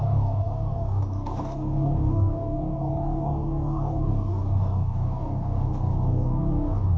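Polaris RZR side-by-side's engine running under steady moderate throttle on the trail, its pitch holding fairly even with small dips and rises.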